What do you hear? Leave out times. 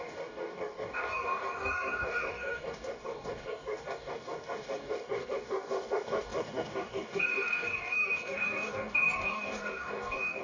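Toy Polar Express train set running, its sound unit playing a rhythmic steam-engine chuffing.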